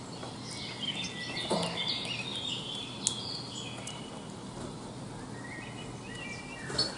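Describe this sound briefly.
Songbirds singing in short warbling phrases that come and go, over a faint steady outdoor background.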